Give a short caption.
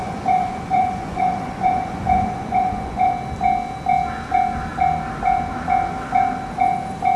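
Japanese railway crossing bell ringing its steady repeating 'kan-kan' tone.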